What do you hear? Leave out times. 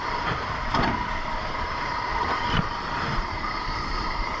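Semi truck running and moving slowly through a trailer yard, with frequent knocks and rattles over the steady engine noise.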